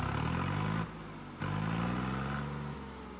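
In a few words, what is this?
tractor engine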